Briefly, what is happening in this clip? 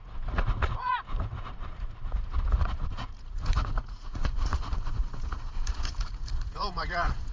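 Skis scraping and hissing over snow at speed, with a strong low rumble.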